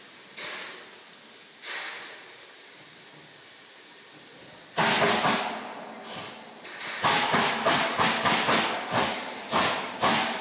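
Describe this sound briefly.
Harzer Schmalspurbahnen 99 7247-2, a narrow-gauge 2-10-2 steam tank locomotive, hissing steam from its open cylinder drain cocks.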